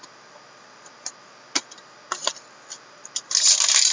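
Trading cards being handled, with a few light clicks and taps. About three seconds in, a card pack's wrapper is crinkled and torn open in a burst of crackling.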